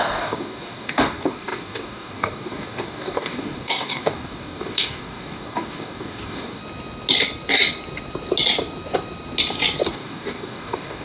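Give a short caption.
Close-miked eating sounds.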